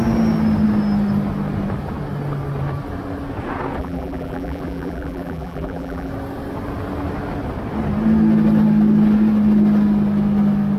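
Yamaha Tracer 900 GT's 847 cc inline-three engine heard onboard while lapping a track. It eases off near the start and runs quieter through a corner. About eight seconds in it opens up loud again.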